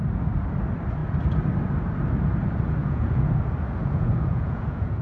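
Steady low rumble of highway traffic, with no voices. It drops out briefly about a third of half a second in.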